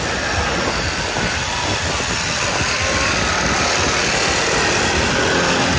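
Steady rumble of street traffic on a busy city avenue.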